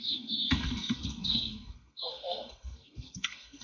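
Computer keyboard typing: a few separate keystrokes clicking at an uneven pace.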